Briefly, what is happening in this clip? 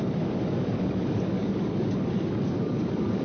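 Cabin noise inside an Embraer 190 airliner in flight: the steady, deep drone of its wing-mounted GE CF34-10E turbofan engines blended with rushing air, unchanging throughout.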